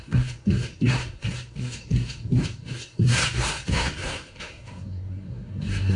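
A wide paintbrush scrubbing a white acrylic-and-glue priming mix onto cotton canvas in quick back-and-forth strokes, about three a second. The strokes thin out near the end, leaving a low steady hum.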